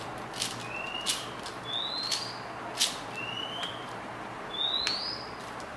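A plastic 4x4 puzzle cube being turned by hand, its layers clicking and clattering now and then, while a bird repeats a short rising whistled note about once a second.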